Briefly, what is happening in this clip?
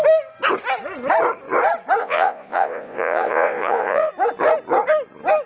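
Several dogs barking, yipping and howling together. It opens with one falling howl.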